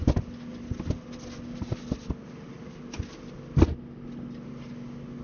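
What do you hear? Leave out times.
Metalworking on a steel motorcycle fuel tank: three loud bursts of a power tool.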